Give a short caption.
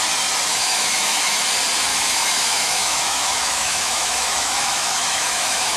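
Handheld Conair 1875 hair dryer blowing steadily on a leather seat, drying a coat of water-based leather dye.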